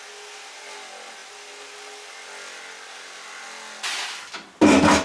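Corded electric jigsaw running steadily as it cuts a scrap wooden board, stopping about three and a half seconds in. A few loud knocks and clatter follow near the end.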